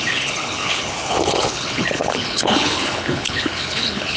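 A person sipping hot coffee from a cup: a short slurp about one and a half seconds in, then a few small sharp clicks of lips and cup.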